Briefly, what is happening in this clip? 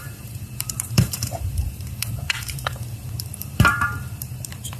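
Wood fire crackling in a metal fire pit as it is stirred with a poker.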